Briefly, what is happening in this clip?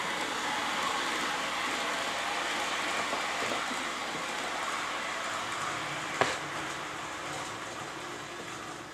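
Model electric train pulling away and running along the track.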